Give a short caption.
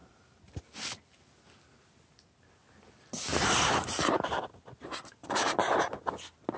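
Rustling and scraping handling noise of a phone camera being picked up, moved and set down on a desk.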